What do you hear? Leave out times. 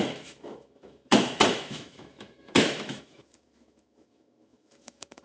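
Irregular knocks and thunks of car-bed panels being handled and fitted to the frame.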